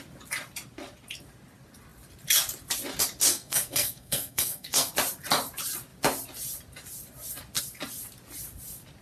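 A tortilla chip crunched between the teeth close to the microphone: a quick run of crisp crunches starting about two seconds in, then softer crunches near the end as it is chewed down.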